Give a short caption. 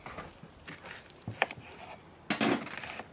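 Kitchen knife slicing an onion on a wooden cutting board.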